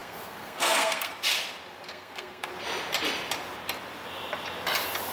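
Handling noise from a mini electric wire-rope hoist and its mounting: two loud, short clattering knocks about a second in, then lighter rattles and scrapes.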